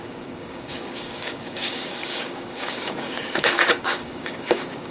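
An iPad being handled and fitted into a leather keyboard case: faint rubbing and scraping, then a quick cluster of sharp clicks and knocks about three and a half seconds in as it is pressed into the case's holder, and one more click shortly after.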